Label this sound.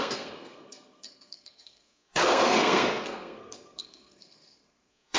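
pistol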